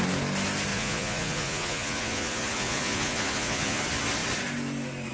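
A pickup truck's engine making a full-throttle pull on a chassis dyno: it revs up quickly and runs loud and steady at high rpm, then backs off about four seconds in and settles toward a lower, steady running note.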